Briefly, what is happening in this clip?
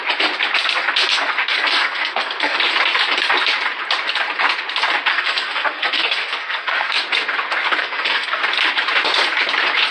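Hail mixed with rain pelting a wooden deck and the window glass: a dense patter of small, hard ticks.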